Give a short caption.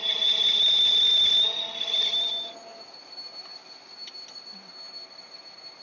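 Metal lathe cutting a truck engine sleeve.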